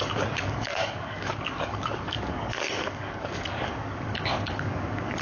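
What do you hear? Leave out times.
Crisp crunching and chewing of raw cucumber: many small sharp snaps.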